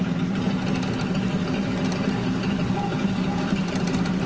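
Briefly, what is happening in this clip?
Hand scrubbing of a polishing cloth, backed by a pencil and loaded with thick chrome-polish paste, rubbed back and forth on a chrome exhaust pipe, over a steady low hum from a motor running nearby.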